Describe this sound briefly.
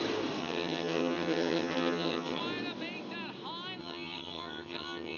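Field of V8 late-model stock cars racing on a short oval.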